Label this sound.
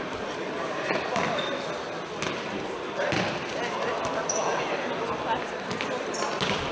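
ball kicks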